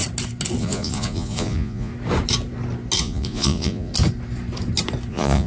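Scattered light clicks and knocks of metal flat-bar pieces and bolts being handled and fitted into a bolted frame. The sharpest knock comes near the end.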